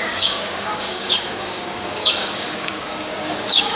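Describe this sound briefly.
A small bird chirping.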